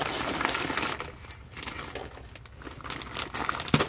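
Plastic poly mailer bag crinkling and rustling as it is handled and worked open, busiest in the first second, then in scattered softer rustles, with a short sharp click at the very end.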